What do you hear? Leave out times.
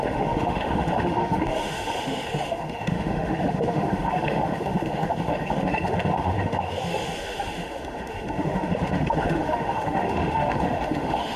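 Scuba diver's exhaled bubbles from a regulator, heard underwater.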